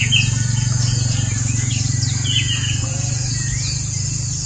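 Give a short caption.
Insects shrilling steadily at a high pitch.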